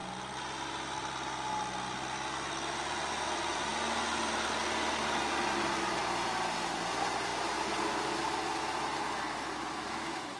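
Kubota M6040SU tractor's diesel engine running steadily under load while it pulls a rotary tiller through wet paddy mud; the engine note shifts a little in pitch and the sound fades away near the end.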